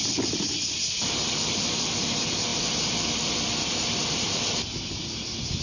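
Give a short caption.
Dense chorus of cicadas.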